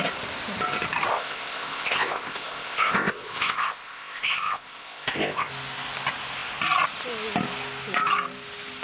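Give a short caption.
Metal spatula scraping and turning vegetables and meat in a large wok over a steady frying sizzle.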